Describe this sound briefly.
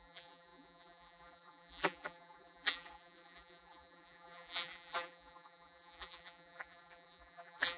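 Scattered sharp clicks and taps, about a dozen at irregular spacing, over a faint steady high-pitched tone.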